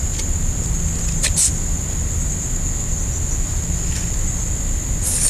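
Insects outdoors keep up one steady high-pitched drone. Two short sharp sounds break in, about a second in and again near the end.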